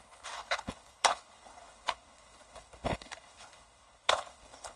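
Plastic DVD and VHS cases clicking and tapping as they are handled, set down and picked up one after another: six or so short sharp clicks, the loudest about a second in and again after four seconds.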